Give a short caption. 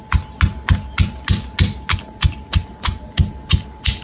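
Stone pestle pounding chillies, garlic, shallots, dried anchovies and belacan in a stone mortar to make sambal. A few separate knocks come first.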